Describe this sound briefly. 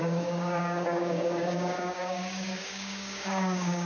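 Concrete vibrator running with its head pushed into freshly placed concrete to consolidate it: a steady hum with overtones.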